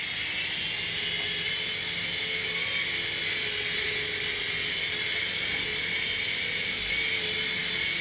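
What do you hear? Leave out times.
Small electric motors and rotor blades of a Revell Roxter toy RC helicopter whirring steadily in flight.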